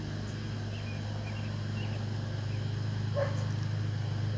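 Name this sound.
dog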